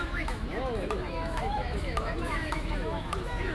石雕公園, Banqiao Dist., New Taipei City - playing badminton
A lot of people playing badminton, in the Park
29 July, ~17:00